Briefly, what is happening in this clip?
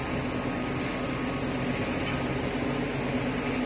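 Boat engine running steadily while underway: a low, even hum with a faint higher whine, over a steady hiss.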